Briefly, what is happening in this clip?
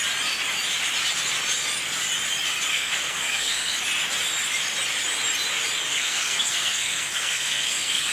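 Large flock of blackbirds calling together from bare trees: a dense, steady chorus of many overlapping high-pitched calls.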